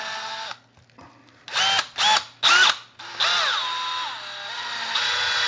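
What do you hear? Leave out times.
Power drill driving a paddle mixer through concrete underlayment in a plastic mixing cup. Several short trigger pulls, the motor whine rising as it spins up.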